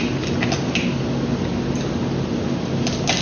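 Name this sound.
crawfish shells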